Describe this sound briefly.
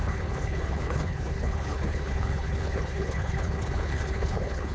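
Truck engine running steadily at idle.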